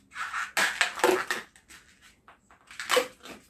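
Inflated latex modelling balloon rubbing and creaking against the hands as it is handled and measured off for the next twist. The sound comes in a longer rasping stretch from about half a second to nearly one and a half seconds in and a short one about three seconds in.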